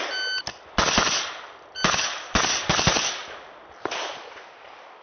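A suppressed AR-style carbine fires a string of sharp shots in pairs. The outer pairs come quickly, and the middle pair is spaced more slowly for the far headshot, so the shooter's cadence changes with target distance.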